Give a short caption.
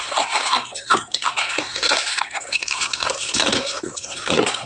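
Thin, frosty ice being bitten and crunched in the mouth, close to the microphone.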